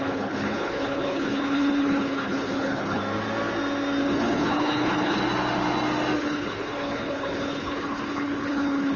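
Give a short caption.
Hoover Concept One upright vacuum cleaner running on a rug, a steady motor hum and whine that wavers slightly as it is pushed back and forth.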